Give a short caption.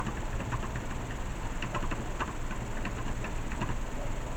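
Computer keyboard typing.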